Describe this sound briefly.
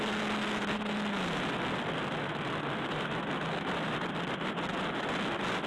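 Electric motor and propeller of a ParkZone radio-controlled biplane in flight, heard close up from its landing gear with wind noise over the microphone.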